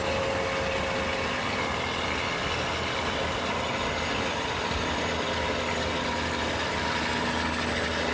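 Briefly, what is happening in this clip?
Semi truck's diesel engine running steadily at highway speed in the next lane, mixed with tyre and wind noise. The drone holds even throughout.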